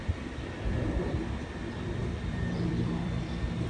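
Low, steady rumble of a motor vehicle's engine, swelling slightly after about a second and holding.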